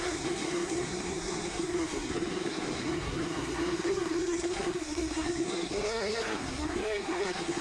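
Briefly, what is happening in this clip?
FPV quadcopter's electric motors and propellers whining, heard through its onboard camera.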